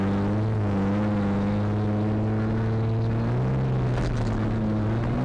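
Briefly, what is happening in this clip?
Jeep TJ engine running under load from inside the cab, its pitch stepping up and down a few times as the throttle changes while climbing a snowy trail.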